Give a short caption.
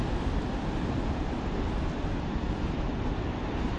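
Strong wind buffeting the microphone, a loud steady rumble, with surf breaking behind it.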